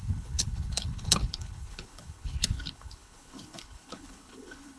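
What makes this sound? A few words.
pigeon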